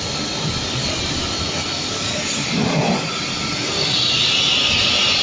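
Automatic train washing plant at work: large rotary brushes spinning against a coach's side while water sprays. A steady noisy wash sound, with a brief louder swell about two and a half seconds in and a stronger hiss in the second half.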